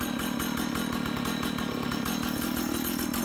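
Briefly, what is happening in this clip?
An old Stihl 056 Magnum II two-stroke chainsaw engine running steadily.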